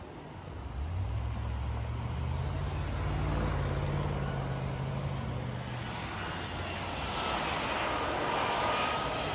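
Emirates Airbus A380's four Rolls-Royce Trent 900 turbofans growing louder as the airliner comes in low on approach. A deep low rumble in the first half gives way to a broader jet roar with a high engine whine in the last few seconds.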